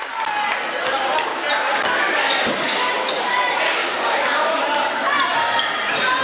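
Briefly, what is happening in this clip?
A basketball bouncing on a hardwood court during play, under constant chatter and shouts from the spectators.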